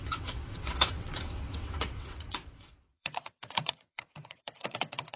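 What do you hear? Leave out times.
Quick runs of irregular, sharp clicks over a low rumble.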